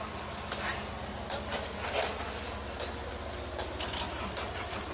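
Tools clinking and scraping irregularly, a few sharp clicks each second, over a steady low hum.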